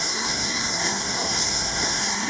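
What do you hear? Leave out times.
Eurocopter EC135 police helicopter running on the ground during startup, its turbine engines and turning main rotor making a steady high turbine whine and hiss.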